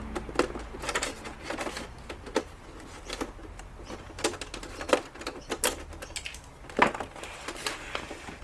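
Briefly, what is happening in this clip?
Plastic retaining clips of an HP all-in-one desktop's back cover clicking and snapping loose as the cover is pried off by hand: an irregular string of sharp clicks, with a few louder snaps among them.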